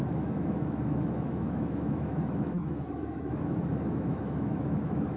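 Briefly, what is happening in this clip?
Steady low rumble of jet airliner engine noise.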